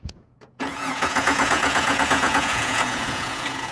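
Jeep Cherokee engine cranking on its starter with a fast, even chugging, starting suddenly about a second in and cutting off near the end.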